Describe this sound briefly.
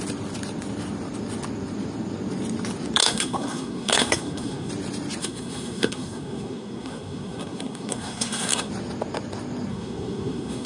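Small hand stapler snapping staples into strips of dried lontar palm leaf (ental).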